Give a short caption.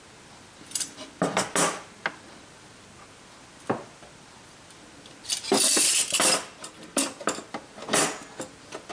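Metal cutlery and serving spoons clinking and rattling in wire mesh baskets as they are set into a kitchen drawer, in several separate clatters.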